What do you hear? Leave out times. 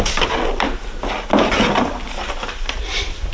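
Scattered clicks and knocks of a bungee cord and its hook being unclipped and handled against a hard plastic kayak hull. Short rustling swishes come as the fabric cover is lifted and moved.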